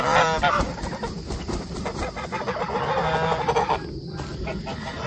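Domestic geese (Toulouse and Chinese) honking: a loud run of calls right at the start and more calls around the middle.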